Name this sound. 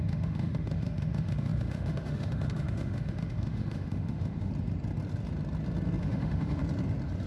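boat engine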